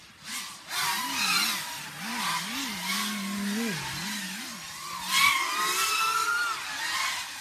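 FPV racing quadcopter in flight, its motors and propellers whining and swooping up and down in pitch as the throttle changes. It begins about half a second in.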